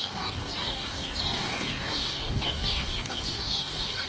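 A group of birds calling continuously, with many short, high chirps several times a second and a few lower, sliding calls, over a low background rumble.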